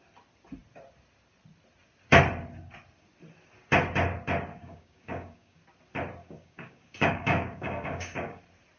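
Irregular bursts of knocks and thumps in a small tiled bathroom as a wet dog is handled and moves about. A single hit comes about two and a half seconds in, more follow in quick groups, and the densest run of knocks comes near the end.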